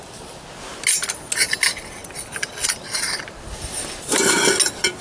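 Metal camp percolator being taken apart by hand, the stem and basket drawn out of the pot and the spreader lid pulled off the basket. It gives a string of light metal clinks and scrapes, with a sharp one about a second in and a busier cluster near the end.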